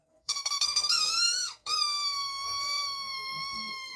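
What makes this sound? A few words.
dog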